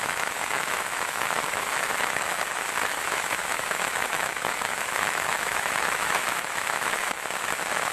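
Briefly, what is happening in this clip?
Steady rain falling on tall grass and leaves: an even, unbroken hiss of many drops.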